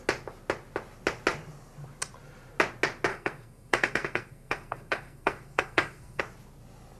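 Chalk tapping and clicking on a blackboard while writing: a run of short, sharp taps in uneven clusters, pausing shortly before the end.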